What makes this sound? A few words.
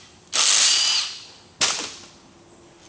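power driver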